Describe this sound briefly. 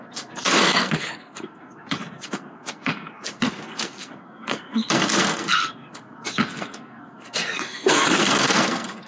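Basketball dribbled on pavement: a run of sharp, irregular bounces, broken by a few longer noisy bursts.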